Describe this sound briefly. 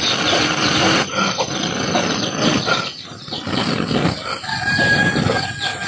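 Chickens clucking, with a rooster crowing, over scattered faint crackles and clicks.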